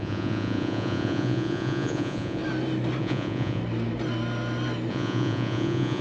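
Mazda MX-5 track car's engine heard from inside the stripped cabin while lapping in a high gear, holding a steady note that rises slightly in pitch near the end as it accelerates.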